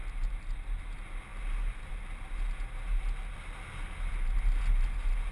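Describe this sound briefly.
Mountain bike rolling down a rocky slate trail, heard from a helmet-mounted camera: wind buffeting the microphone, with tyres crunching over loose stones and the bike rattling, swelling and easing with the terrain.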